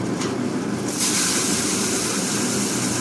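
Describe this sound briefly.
Paddy thresher running with a steady mechanical drone as bundles of rice stalks are fed into its spinning threshing drum.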